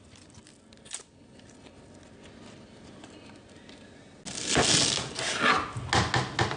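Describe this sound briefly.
An onion's dry skin crackling and tearing as it is peeled with a kitchen knife.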